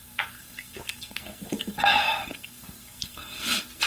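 A man drinking from a drink can, with small faint mouth clicks and gulps. About two seconds in comes a short, loud, throaty vocal sound from him after the drink, and a breathy exhale follows about a second and a half later.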